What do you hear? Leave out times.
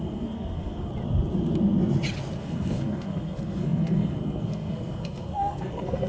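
Outdoor ambience.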